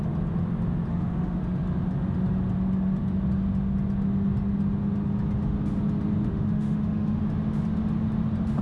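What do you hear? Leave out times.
Turbocharged 1.5-litre four-cylinder engine of a tuned 2017 Honda Civic EX-T at full throttle, heard from inside the cabin, its pitch climbing slowly as the car accelerates past 100 mph.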